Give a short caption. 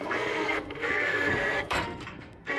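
Electric ATV winch on a truck-bed crane running under heavy load as it lifts a set of pallet forks, its motor whining in several short bursts with brief stops.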